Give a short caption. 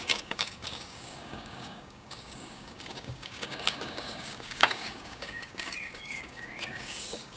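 Thin printed card being folded by hand along scored lines, with crisp crackling clicks as the creases snap over and paper rustling as it is turned and pressed flat.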